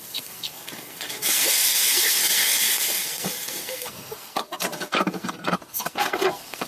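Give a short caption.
Food-preparation handling sounds: scattered knocks, clicks and rustling as corn is handled and set into a pan of boiled crayfish.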